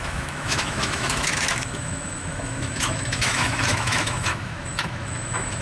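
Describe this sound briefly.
Small amber glass bottles clinking and rattling against each other in bursts as a rotary feeding turntable and a bottle washing machine move them, over a steady machine hum.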